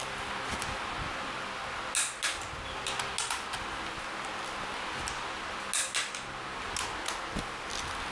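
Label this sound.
torque wrench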